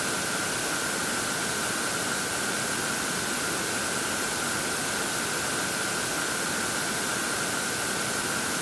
Bedside lamp humming in quiet bedroom at night.